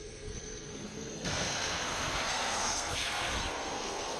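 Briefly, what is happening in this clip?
Model jet turbines.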